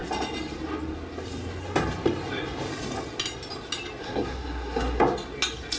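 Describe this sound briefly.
Dishes and cutlery clinking and knocking, about a dozen irregular sharp strikes over a low steady hum.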